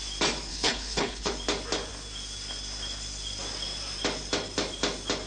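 Crickets chirping steadily, with two quick runs of about six sharp knocks each, about four a second. The first run comes about half a second in, the second about four seconds in.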